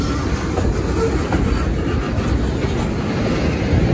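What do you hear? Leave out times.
Freight cars (loaded tank cars.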